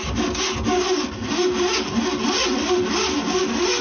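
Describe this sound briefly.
Electric drum drain auger running steadily.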